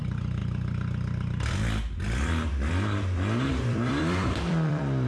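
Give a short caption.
BMW 428i Gran Coupe's turbocharged 2.0-litre four-cylinder, fitted with a DPW exhaust cutout, idling loudly at the tailpipes.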